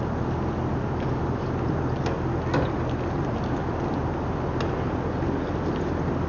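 Outdoor harbour ambience: a steady low rumble and hum, with a few faint scattered ticks and a slightly sharper click about two and a half seconds in.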